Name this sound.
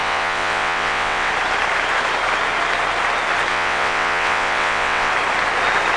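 audience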